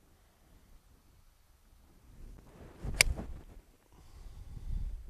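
Golf iron striking a ball off fairway turf: a single sharp click about three seconds in, followed by a low rumble.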